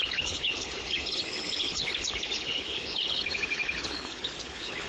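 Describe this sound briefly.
Several songbirds singing and chirping, with quick high notes and a short trill, over faint steady background noise.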